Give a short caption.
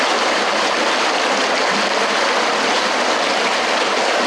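Steady rushing of running water, like a stream.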